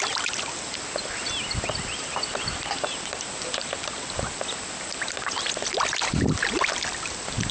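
Catfish feeding at the surface of a pond: irregular small splashes and pops as they break the water, with a bigger, deeper splash about six seconds in.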